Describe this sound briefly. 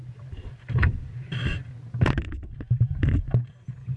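Irregular knocks and thumps of rope and gear against a wooden boat's hull, with a few sharp cracks, as a thick rope is hauled hand over hand right beside them.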